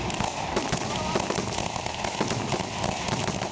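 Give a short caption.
Aerial fireworks shells bursting overhead.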